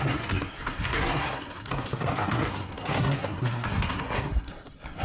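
Plastic toy guns clattering and scraping against each other as they are lifted out of a heap, in several rustling swells.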